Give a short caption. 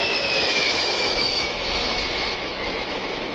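Boeing 747SP's four turbofan engines at takeoff power as the jetliner climbs out after liftoff.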